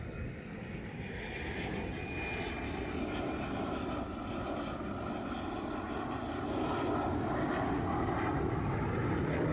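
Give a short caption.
Fighter jet engines of low-flying military jets, among them an F-35 on approach with its landing gear down, running continuously with a high steady whine over the noise.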